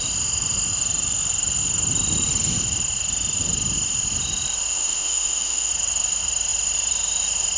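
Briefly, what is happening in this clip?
A steady chorus of insects trilling in several high-pitched bands.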